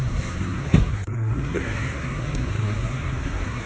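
A steady low mechanical hum over outdoor traffic and wind noise, with one sharp click about a second in.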